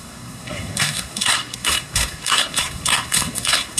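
Plastic 2x2 Rubik's cube turned quickly by hand as it is being solved: a fast, irregular run of clicks and clacks, getting busier about a second in.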